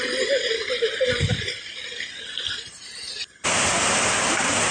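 Waterfall's steady rush of falling water, cutting in abruptly about three and a half seconds in. Before it, faint voices and a low thump.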